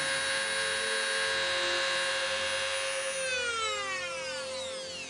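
Small high-speed rotary tool fitted with an engraving bit, running with a steady high whine, then switched off about three and a half seconds in, its pitch falling as the motor spins down.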